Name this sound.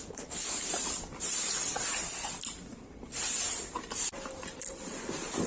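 chewing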